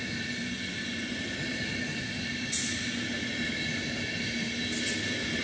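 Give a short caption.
Intercity train hauled by a DB Class 101 electric locomotive rolling past.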